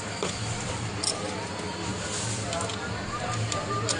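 A sharp click about half a second in and a few fainter ticks after it, from the parts of a Samsung J700H phone being handled and fitted together. A steady low hum runs underneath.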